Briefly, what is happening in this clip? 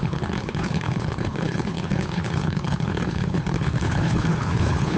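A massed barrage of voladores (stick rockets) bursting in rapid, overlapping succession, the bangs running together into a continuous loud roar with no pause.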